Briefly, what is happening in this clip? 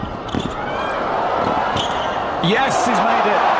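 Tennis rally on an indoor hard court.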